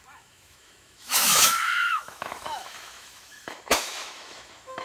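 Consumer aerial firework: a loud hissing launch with a whistling tone about a second in, then one sharp bang near four seconds as the shell bursts in the air.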